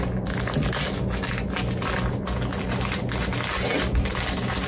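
Plastic snack wrapper crinkling and crackling in the hands as it is opened to get at a small cookie, in irregular bursts of crackles.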